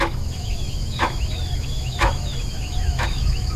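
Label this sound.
clock ticking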